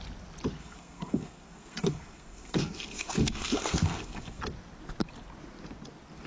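A hooked bass thrashing and splashing at the water's surface beside a boat as it is landed. There is a splash right at the start and more splashing around two and a half to three and a half seconds in, with scattered short knocks in between.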